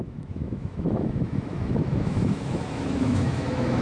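Scania Interlink K410 coach's six-cylinder diesel engine pulling away and passing close by, its sound building steadily, with a steady hiss joining in about halfway through.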